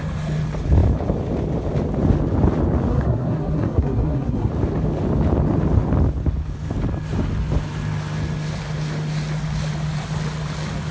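Small outboard motor running steadily at speed, pushing an aluminium fishing boat across choppy water. Heavy wind buffets the microphone and water slaps and splashes against the hull. It all cuts off abruptly near the end.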